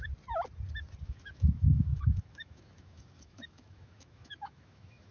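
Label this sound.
birds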